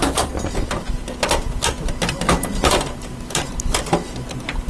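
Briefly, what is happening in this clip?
Irregular clicks, taps and scrapes of an Asus Radeon HD 7770 graphics card and its metal bracket being worked into a desktop PC case's expansion slot.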